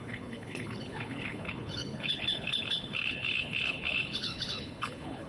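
Frogs croaking at a reedy lake: a rapid pulsing series of calls, about four a second, loudest in the middle, with a couple of sharp clicks.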